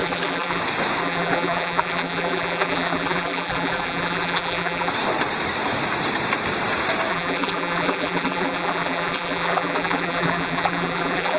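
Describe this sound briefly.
Heavy hailstorm: a steady, dense patter of hailstones falling on the street, pavement and parked cars.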